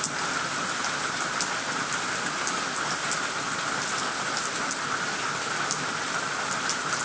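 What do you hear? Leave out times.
Heavy rain pouring steadily onto tree leaves and a tiled roof: a dense, even hiss with many small drop ticks.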